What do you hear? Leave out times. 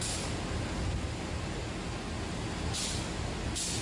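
Steady low rumble of an idling diesel locomotive, broken by short hisses of air.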